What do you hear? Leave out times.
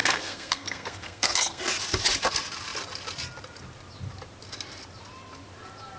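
Workbench handling noises: several short bursts of scraping, rustling cardboard and light metallic clinks as cardboard pieces and a pair of pliers are handled.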